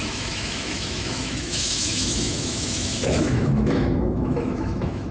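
Kitchen faucet running water into a stainless steel fermenter, topping up the wine must to the 6-gallon mark. The stream brightens about halfway through, there are a couple of knocks about three seconds in, and the flow then dies down.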